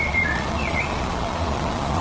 Soundscapes > Nature
forest birds Axelfors
nature soundscape original recording, birds chirping in the afternoon under setting sun in Summer Solstice in the forest close to motorway, Axelfors, Scandinavia
afternoon, ambience, ambient, Axelfors, birds, field-recording, forest, nature, scandinavia, soundscape, village, wilderness